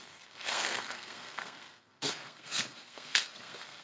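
Clear plastic shopping bag crinkling and rustling in several short bursts as it is opened and a handbag is pulled out of it.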